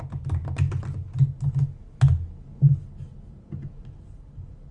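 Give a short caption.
Typing on a computer keyboard.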